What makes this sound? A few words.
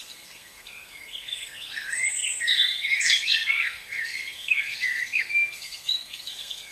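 bird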